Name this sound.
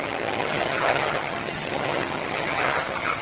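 waves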